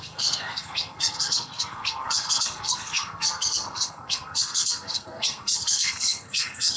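A run of short, high chirping animal calls, about four a second, keeping up without a break.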